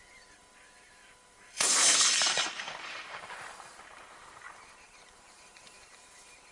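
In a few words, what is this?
gunshot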